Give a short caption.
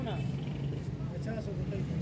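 Steady roadside traffic noise, with motor vehicles running by and people talking in the background.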